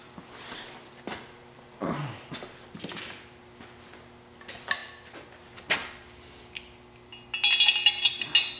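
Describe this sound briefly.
Metal car parts and tools being handled.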